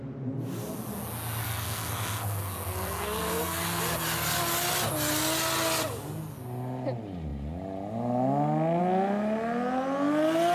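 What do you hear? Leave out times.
Modified car engines revving hard.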